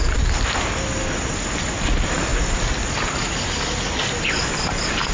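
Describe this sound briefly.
Insects buzzing steadily at a high pitch.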